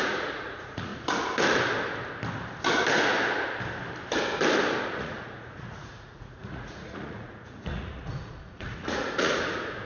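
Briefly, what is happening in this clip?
Squash rally.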